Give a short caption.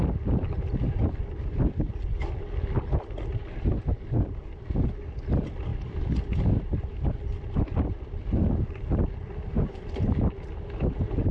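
Wind buffeting the microphone of a camera on a gravel bike riding off-road on 700x38c tyres, with constant rattling and knocking as the bike jolts over rough ground.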